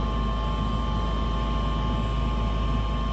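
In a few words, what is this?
traffic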